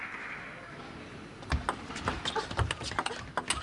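Table tennis rally: a celluloid-type ball clicking sharply off bats and table in quick, irregular succession, starting a little under two seconds in, with a few low thuds of footwork. A soft hum of the arena crowd sits underneath.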